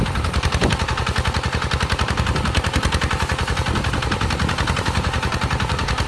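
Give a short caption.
Single-cylinder diesel engine of a walk-behind two-wheel tractor running steadily under load as it pulls a plow through dry soil, its straight exhaust giving a fast, even string of pops.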